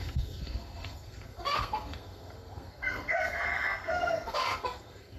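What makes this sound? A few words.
rooster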